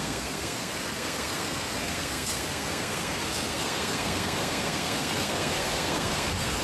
Soundscapes > Nature
Rain storm in West African city
Sounds recorded in my West African flat while a heavy rain storm occurred outside. We can hear the difference between the rain and the heavy shower. You can also hear passing traffic and ambient noise of my flat.
Domestic-sounds, heavy-rain, heavy-rain-shower, passing-Traffic, rain, rain-shower, rainstorm, storm